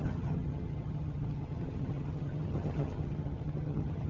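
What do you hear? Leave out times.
Toyota Land Cruiser 100 series engine running at a steady pitch as it drives over sand, with wind buffeting the microphone.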